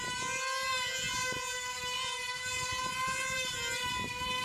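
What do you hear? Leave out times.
Two-stroke glow engines of F2D control-line combat models running flat out in the air, a steady high-pitched whine that wavers slightly in pitch as the models circle, over a low rumbling noise.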